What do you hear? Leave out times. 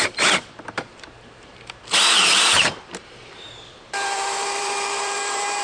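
A cordless drill spins up in several short bursts, driving the screws that hold a hinge template to a door edge.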